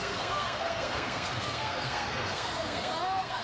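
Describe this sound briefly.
A live basketball game in a large gym: a basketball dribbled and bouncing on the hardwood court, with the voices of players and spectators throughout.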